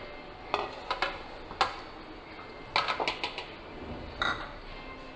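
Ceramic bowls knocking and clinking against each other and the countertop, about half a dozen separate knocks, as a large mixing bowl is set down and flour is tipped into it from small bowls.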